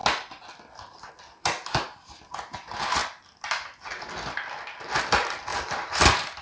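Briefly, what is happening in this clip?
A cardboard toy box being opened and handled, with its plastic packaging sliding and crinkling: irregular rustling and scraping with sharp clicks.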